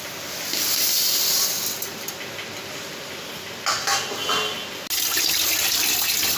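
Water running into a steel pot of dry lentils and whole grains, then from about halfway through a hand swishing and rubbing the grains in the water to wash them before soaking, with a couple of knocks against the pot just before the swishing starts.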